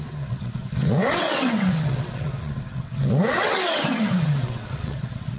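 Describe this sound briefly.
Sportbike engines at high revs.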